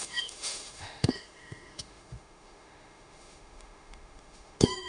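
A thrown knife hits the wooden log target near the end with a sharp metallic strike, and the blade keeps ringing for nearly a second. A duller knock comes about a second in.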